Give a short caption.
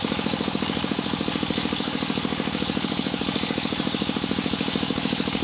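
Circular sawmill running: the engine drives the big circular saw blade with a fast, steady pulse while the blade cuts through medang timber, throwing sawdust.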